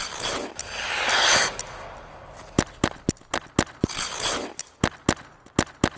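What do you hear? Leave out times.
Figure skate blades on ice.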